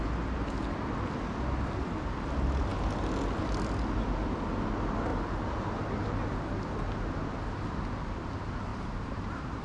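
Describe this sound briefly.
Steady low outdoor rumble of background noise.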